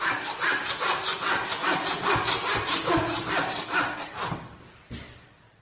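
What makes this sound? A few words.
bone saw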